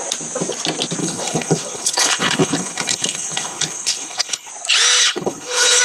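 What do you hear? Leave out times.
Clicks and knocks of a Milwaukee M12 FUEL cordless trim router being handled and fitted with a bearing-guided bit.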